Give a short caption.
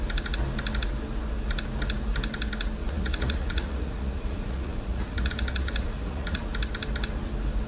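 Laptop chiclet keyboard being typed on, fast runs of keystrokes broken by short pauses, as in a touch-typing drill. A low steady hum sits underneath.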